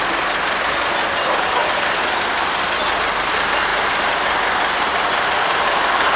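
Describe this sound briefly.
Steady noise of heavy road traffic.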